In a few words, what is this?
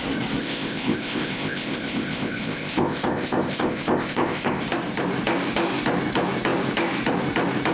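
power hammer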